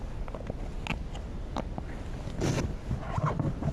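Scattered light clicks and rustles of small fishing gear and clothing being handled, a few sharp ticks spread about a second apart.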